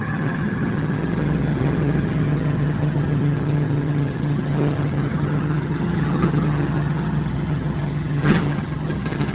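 A steady low engine hum, swelling slightly after a couple of seconds, with a single sharp click about eight seconds in.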